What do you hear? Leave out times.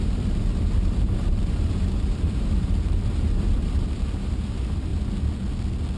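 Car driving through heavy rain, heard from inside the cabin: a loud, steady low rumble of road and engine noise with the hiss of rain on the car.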